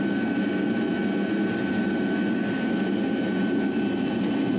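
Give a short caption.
Gas-fired crucible furnace burner running with a steady, loud rushing noise and a constant high whine over it, as the furnace heats the metal for pouring.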